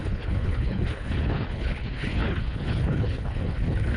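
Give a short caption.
Wind buffeting the camera microphone over the rumble of knobby mountain-bike tyres on loose dirt on a fast descent, with frequent short clatters from the bike as it goes over bumps.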